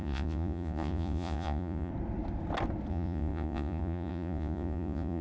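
Handling noises at a sport motorcycle: paper rustling and small clicks as the rear seat is unlatched and lifted off, with one sharp clack about two seconds in. A steady low rumble lies underneath.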